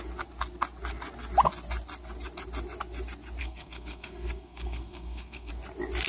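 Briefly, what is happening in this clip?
Guinea pig gnawing a hand-held carrot: a fast, steady snipping crunch of its incisors biting off small pieces.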